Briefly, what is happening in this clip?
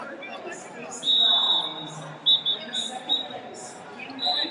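Voices calling out and talking in a large, echoing hall.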